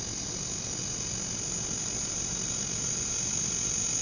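Switch-mode power supply of a 2006 Polaroid 37-inch LCD TV screeching: a steady high-pitched whine that grows steadily louder while the set is on and under load. The noise is the classic sign of a failing power supply, most likely failed capacitors on the board.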